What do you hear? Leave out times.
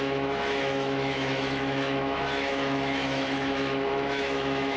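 Motor-driven clog-boring machine running steadily, its spoon bit cutting into a wooden clog: a steady hum of even tones with a rough hiss of wood being cut above it.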